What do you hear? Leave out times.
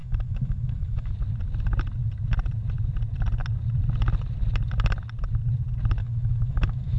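Vehicle driving over a rough dirt road, heard from inside the cab: a steady low rumble of engine and tyres, with frequent rattles and knocks as it rides over the bumps and stones.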